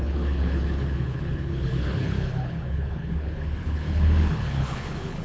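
Low steady rumble with a faint hiss, swelling a little about four and a half seconds in.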